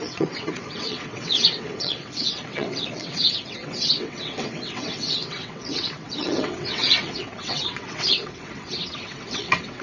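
Small birds chirping over and over, short high chirps about two to three a second, with a faint low murmur beneath.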